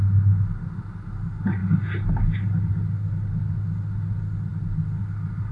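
Low, steady road and engine drone of a Toyota Tundra pickup driving on a snow-covered highway, heard from inside the cab, with a few short higher-pitched sounds about one and a half seconds in.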